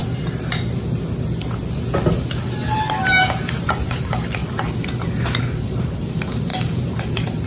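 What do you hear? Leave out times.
Metal fork clinking and scraping against a glass mixing bowl while stirring and mashing deviled-egg filling, with light irregular taps throughout.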